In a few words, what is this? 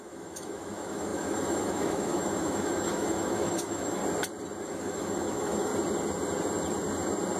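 hammer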